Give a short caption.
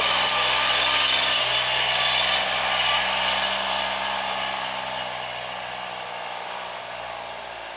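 Kubota RTV1100 utility vehicle's three-cylinder diesel engine running as it climbs a steep rock slope, its note stepping up and down in pitch a few times.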